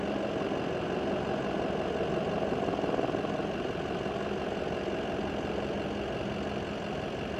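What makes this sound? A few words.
vehicle engine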